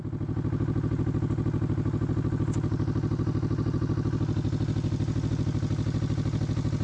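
Kawasaki Vulcan S's 649 cc parallel-twin engine idling steadily with an even pulse. The engine is running while the charging system puts about 14.5 volts onto the accessory leads from the stator.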